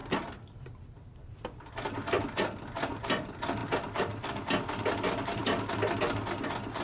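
Sewing machine stitching denim, tacking a seam in place. It starts about one and a half seconds in as a fast, dense clatter of stitches over a steady low hum.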